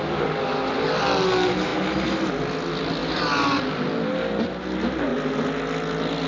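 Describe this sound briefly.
GT3 race cars going by one after another, their engines revving up and dropping back through gear changes, with several short sharp cracks along the way.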